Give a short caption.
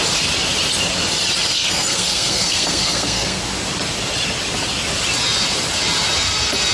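A hand-held crop sprayer's nozzle hissing as it throws a fine mist, swelling and easing in strength, with a few light clicks.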